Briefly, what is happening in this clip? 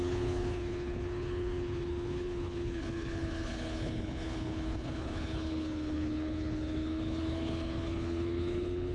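Sport bike engine heard from on board while riding, held at a steady fairly high pitch that wavers slightly up and down with the throttle, over a constant rush of wind.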